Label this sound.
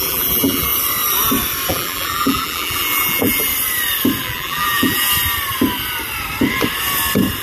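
hammer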